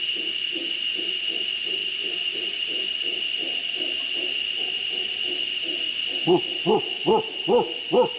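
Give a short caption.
Mantled howler monkeys calling.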